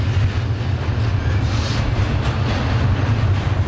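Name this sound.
freight train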